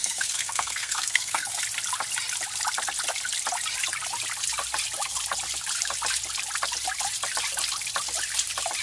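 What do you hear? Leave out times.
Water pouring from a pipe onto a small wooden waterwheel, splashing and trickling. It starts faint and grows.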